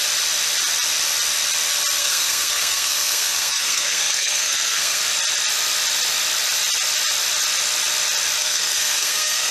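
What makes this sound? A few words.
angle grinder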